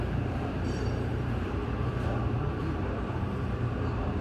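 Steady low rumble of a Boeing 737 MAX 8 jet airliner and its tug during pushback on the apron, without breaks or changes.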